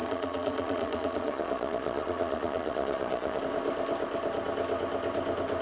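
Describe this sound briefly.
Sieg SX2P mini mill running under load, its spinning milling cutter face-milling an aluminium block: a steady machine hum with a whine of several steady tones and the hiss of cutting, with scattered small sharp ticks of chips flying.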